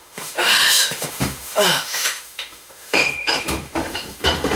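A man breathing hard and grunting with effort while lifting dumbbells on a weight bench, with a few knocks from the weights and bench.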